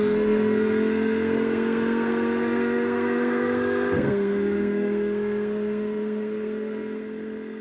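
Twin-turbo Lamborghini Huracán V10 engine pulling hard at high revs, with a high whine rising over the first two seconds and a quick upshift about four seconds in. The sound then fades out gradually.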